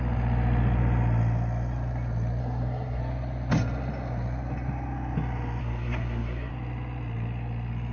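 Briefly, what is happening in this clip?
Bobcat 753 skid steer loader's engine running steadily while it pushes snow, rising and falling with the load, with a few sharp knocks.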